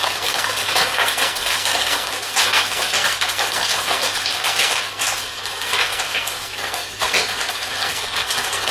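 Frying peppers (Bratpaprika) sizzling and crackling in a frying pan, with a few light clicks and knocks on top.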